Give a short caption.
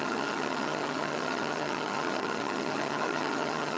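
Vertical milling machine running with an end mill taking a light skim cut across hot-rolled steel to clean off the scale: a steady mechanical hum with several faint steady tones.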